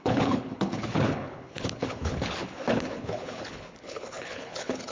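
Cardboard boxes being opened and rummaged through: cardboard flaps scraping and rustling, with a few sharp knocks in the first three seconds, then softer rustling.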